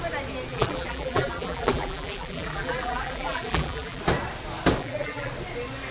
Walking in the market, Inside the market